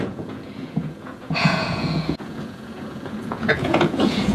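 Clattering of refrigerator shelves and contents with scuffling as a person is pulled out of a fridge.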